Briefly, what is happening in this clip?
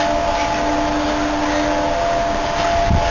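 Steady mechanical hum of a running fan or small machine in a workshop, with a few steady tones in it.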